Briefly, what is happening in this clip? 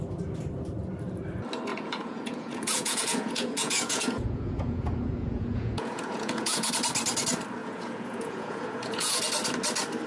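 Hands working small parts into a plywood box: intermittent rustling, scraping and clicking in short bursts.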